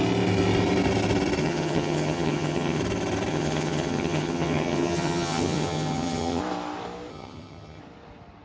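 Drag car's engine at full throttle as it pulls away from the start line; the pitch climbs, dips at a gear change about four and a half seconds in and climbs again, then the sound fades away as the car runs off down the track.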